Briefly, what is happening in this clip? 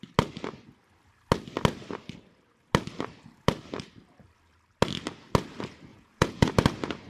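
Fireworks display.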